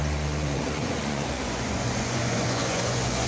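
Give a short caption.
PESA Link SA139 diesel multiple unit arriving along the platform. Its diesel engine gives a low hum that shifts in pitch now and then, and wheel-on-rail noise grows steadily louder as the railcar comes alongside.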